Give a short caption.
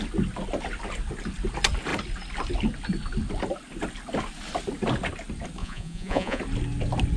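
Wind buffeting the microphone and small waves slapping against a bass boat's hull.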